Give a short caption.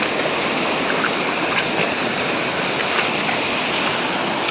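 A mountain stream rushing over boulders: a steady, even rushing sound with no change.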